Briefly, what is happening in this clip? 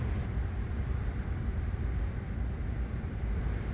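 Airport express train running steadily, heard from inside the carriage: a low, even rumble with a faint steady hum.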